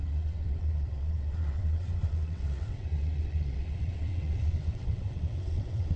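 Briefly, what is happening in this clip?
A push-pull regional train of Medie Distanze coaches, pushed by an E464 electric locomotive, pulls out and rolls past close by with a heavy, steady rumble of wheels on rail.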